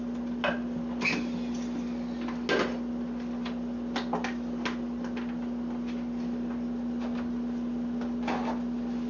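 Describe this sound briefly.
Irregular clinks and taps of a small electric spice grinder's cup being handled and knocked against a bowl to empty it. A steady low hum runs underneath.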